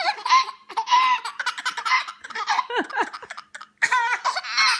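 Two babies laughing at each other in repeated high-pitched bursts, with a short break about four seconds in.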